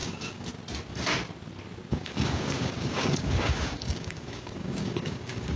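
Soft, irregular footfalls and scuffs on the floor, about one a second, as a dog chases a laser dot around the room.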